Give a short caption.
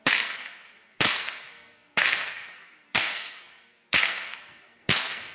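Long carnival whips cracked in unison by a group of Swabian Fasnet whip crackers.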